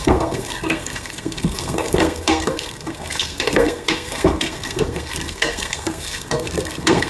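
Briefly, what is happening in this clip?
Metal spatula scraping and knocking against a metal pan in irregular strokes, stirring diced winter melon, tomato and green peas being sautéed. A light sizzle runs under the strokes.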